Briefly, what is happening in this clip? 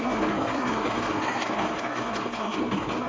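7¼-inch gauge live steam locomotive running along its track, its exhaust and running gear giving a fast, even beat of chuffs and clicks.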